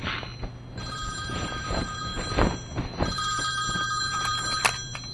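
Telephone ringing in repeated bursts of a few seconds, a ring made of several steady high tones. Near the end come two sharp clicks as the phone is reached for and picked up.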